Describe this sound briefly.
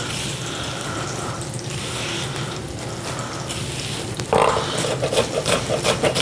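Chef's knife finely dicing an onion on an end-grain wooden chopping board.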